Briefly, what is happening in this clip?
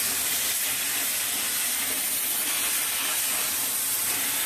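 CNC plasma cutter torch cutting sheet metal: a steady hiss of the plasma arc and its air jet, swelling a little now and then.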